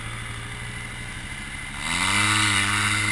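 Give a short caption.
ATV (quad) engine running under way, revving up and easing off in repeated surges as it is ridden over rough trail, heard from on the machine.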